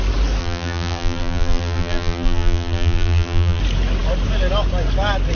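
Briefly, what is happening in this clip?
A vehicle engine running steadily with a low rumble under a constant wash of rushing water, as the vehicle moves through deep water.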